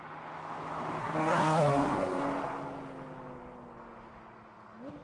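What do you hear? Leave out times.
Porsche 718 Cayman GT4 RS, with its naturally aspirated 4.0-litre flat-six, driving past.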